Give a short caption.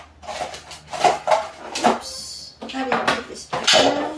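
Small Le Creuset stoneware heart-shaped plates clinking and knocking against each other as a stack of them is sorted and set down on a table, with repeated irregular clinks.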